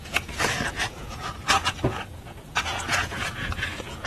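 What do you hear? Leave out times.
Glossy pages of a hardback art book being turned by hand.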